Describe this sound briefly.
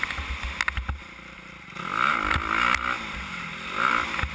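Suzuki 250 motocross bike engine revving up and down as it is ridden hard around a dirt track, with wind noise on the microphone.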